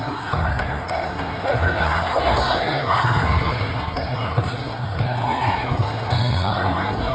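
A basketball bouncing and players' feet on a hardwood gym floor, repeated irregular low thumps that pick up about half a second in, with spectators' voices calling out over them in the gym hall.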